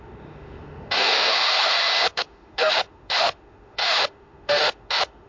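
Railroad scanner radio crackling with static: one burst of hiss about a second long, then six short, choppy bursts, like a weak or broken-up transmission opening and closing the squelch.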